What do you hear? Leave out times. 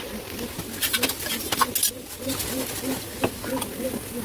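Low cooing of a bird, repeated over and over.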